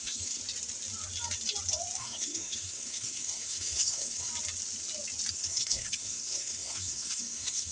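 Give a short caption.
Sliced onions and minced garlic sizzling in oil in a nonstick frying pan, a steady hiss dotted with small crackles, as a spatula stirs them.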